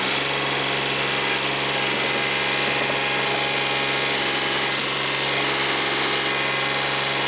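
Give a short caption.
Kioti compact tractor's diesel engine running steadily at an even speed.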